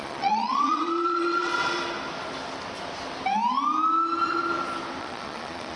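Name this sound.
boat horn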